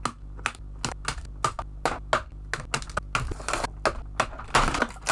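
Scissors snipping through a doll's plastic box packaging: an irregular run of sharp clicks and snips, several a second, with some plastic rustling in between.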